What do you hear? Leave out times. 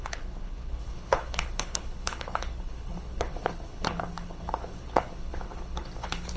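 Plastic sauce pouch crinkling and crackling in irregular bursts as it is squeezed and kneaded by hand to push thick spicy sauce out through its spout.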